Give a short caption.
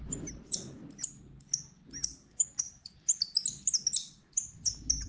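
A small bird chirping.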